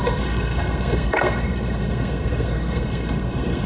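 A single sharp clack of cookware being handled, about one and a half seconds in, over a steady low background hum.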